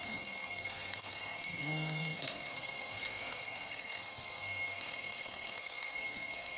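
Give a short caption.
Alarm clock ringing.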